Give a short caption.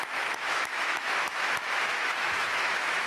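Audience applauding.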